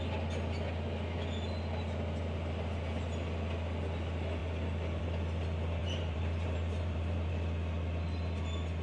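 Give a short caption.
Komatsu bulldozer's diesel engine running steadily under load, with the clatter of its steel tracks as it pushes sand.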